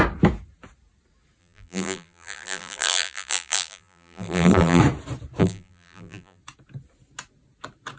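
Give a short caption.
A rusty all-steel hatchet being handled on a wooden plank table: scattered knocks and thunks as it is set down and turned over, with softer scraping and rustling between.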